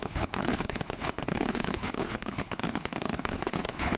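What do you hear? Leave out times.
Daytime fireworks display.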